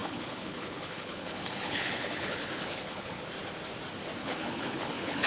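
Derwent Inktense pencil shading on paper: a faint, steady scratching of pencil lead rubbed back and forth.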